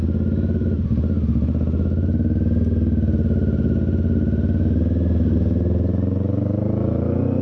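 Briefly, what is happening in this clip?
Motorcycle engine running while riding, its pitch rising and falling with the throttle.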